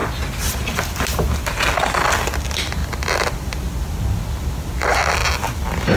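Paper pages of a book being turned and the book handled: soft rustles in short bursts, with one sharp tick about two and a half seconds in and another spell of rustling near the end.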